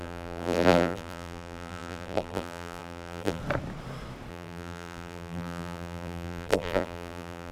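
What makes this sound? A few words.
longboard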